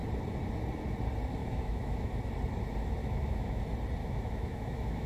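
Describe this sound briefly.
Car idling at a standstill, heard from inside the cabin as a steady low rumble.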